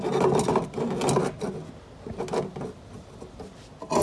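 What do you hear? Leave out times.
Stepper drive modules being slid around and set down on the floor of a metal controller box: irregular scraping and knocking.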